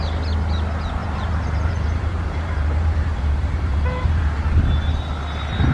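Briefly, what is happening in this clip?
EMD WDG4 diesel locomotives' two-stroke engines running light and approaching, a steady deep drone.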